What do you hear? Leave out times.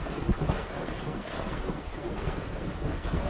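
Wind buffeting the microphone over the steady wash of water along a moving pedal kayak's hull.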